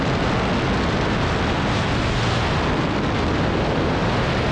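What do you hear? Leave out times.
Honda CRF450RL's single-cylinder four-stroke engine running under way, mixed with heavy wind buffeting on the microphone.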